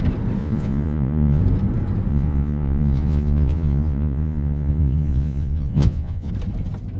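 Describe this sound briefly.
Car interior noise while driving: a steady low rumble of engine and tyres heard from inside the cabin.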